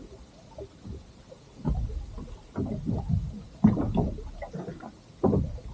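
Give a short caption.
Water lapping and slapping against the inflatable tubes of a drifting rigid inflatable boat, in irregular low sloshes and knocks.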